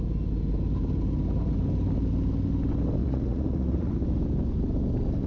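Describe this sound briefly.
Ducati Multistrada 1200S's 1198 cc Testastretta DVT L-twin running under way through a Termignoni full racing exhaust, a steady deep rumble with the engine note shifting only slightly.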